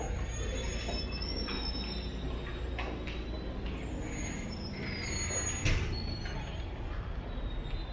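Busy station-entrance ambience at rush hour: a crowd walking through swinging glass doors over a steady background of city and station noise, with scattered small clicks and squeaks and one sharp knock about five and a half seconds in. Street traffic noise opens up near the end.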